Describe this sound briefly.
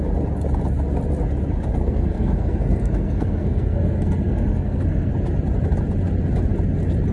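Toyota Land Cruiser 78 series Troopy driving slowly over a rough, rocky track, heard from inside the cabin: a steady low engine drone with the rumble of the tyres on stones.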